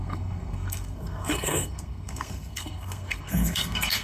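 A person eating noodles: chewing sounds, with a short noisy burst about one and a half seconds in and a few sharp clicks near the end, a metal spoon tapping the bowl.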